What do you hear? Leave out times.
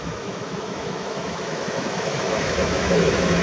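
201Eo (ET22-class) electric locomotive hauling a Newag Griffin locomotive, approaching and passing close by.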